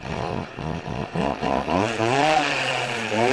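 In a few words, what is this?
string trimmer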